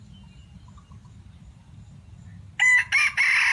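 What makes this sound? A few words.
junglefowl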